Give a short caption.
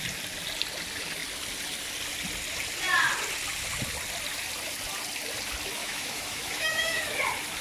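Fountain water splashing and trickling steadily.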